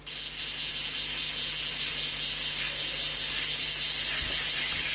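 ATuMan E3 electric precision screwdriver's motor and all-metal planetary gearbox running steadily, driving a small screw into a mobile phone at torque setting one. It starts a moment in and cuts off suddenly near the end, as the screwdriver stops on reaching its set torque.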